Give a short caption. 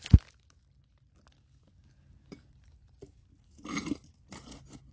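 Crunching and scraping of dry leaves and stones as a metal camping pot is pushed and wedged into a rocky mine-fire vent.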